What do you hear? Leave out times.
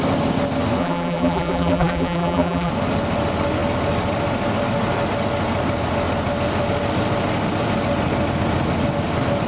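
Machinery aboard the Silver Spade, a Bucyrus-Erie 1950-B electric stripping shovel, running as its deck and machinery turn: a loud, steady mechanical drone.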